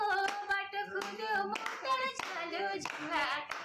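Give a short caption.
A woman singing unaccompanied, with hand claps keeping time.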